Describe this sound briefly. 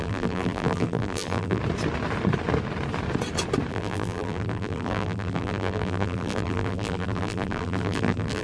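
Steady rain pattering on the tent with many irregular crackling drops, and light metal clinks and scrapes from a folding camp table's wire legs being unfolded on its metal top.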